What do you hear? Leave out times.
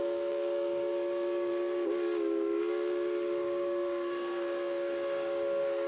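Steam locomotive No. 190 working hard.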